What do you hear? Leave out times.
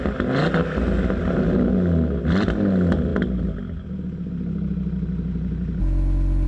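Audi RS3's turbocharged 2.5-litre five-cylinder engine and exhaust, revved at standstill. It gives a series of quick revs.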